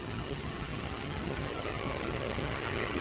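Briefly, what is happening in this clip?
Red stern paddlewheel of a riverboat churning the river water, a steady rushing splash over a low rumble.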